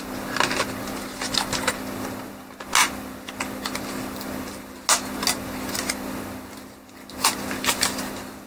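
Plastic clicks and handling of a DJI Mavic Pro drone as it is turned over and its arms are worked: three sharp clicks about two seconds apart, among softer taps and rubbing.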